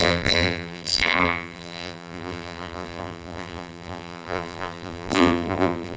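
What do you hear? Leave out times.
Steel striking steel.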